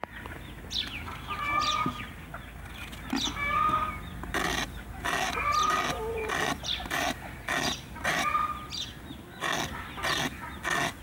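Large knife scraping the skin off a bottle gourd in short repeated strokes, about one to two a second from around four and a half seconds in, with short animal calls in the background.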